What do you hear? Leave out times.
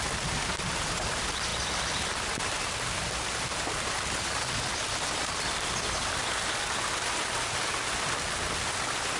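Steady rain, an even hiss.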